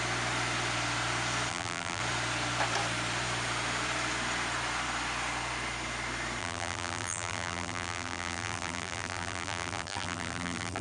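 JCB 8014 CTS mini excavator's diesel engine running steadily as it digs a trench in compact, solid ground, with a few sharp knocks, the loudest about nine and a half seconds in.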